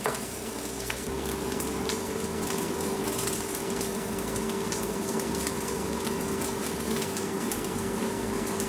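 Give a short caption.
Tomatillos, onion and chiles sizzling steadily in a hot skillet as they char for a roasted salsa, over a steady hum.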